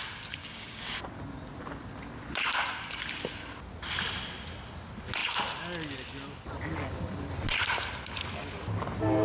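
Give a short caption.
Baseball bat hitting pitched balls in batting practice.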